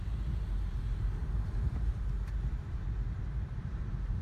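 Car cabin noise while driving on a wet road in rain: a steady low rumble of engine and tyres.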